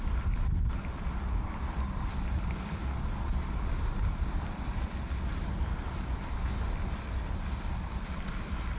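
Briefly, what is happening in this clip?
Insects chirping in the grass.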